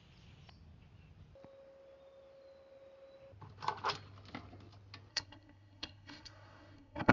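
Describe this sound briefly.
Clicks and metallic knocks of car parts being handled in an engine bay.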